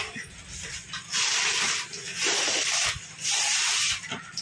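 Air blown by mouth through a thin straw into gold foil letter balloons: three long hissing puffs about a second apart.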